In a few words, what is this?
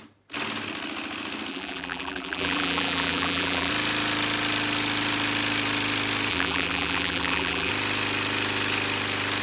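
pneumatic engine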